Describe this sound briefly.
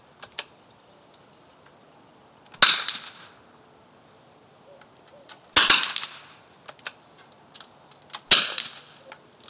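Rifle shots from .22 rimfire benchrest rifles on a firing line: about ten sharp cracks at irregular intervals, each with a short echo.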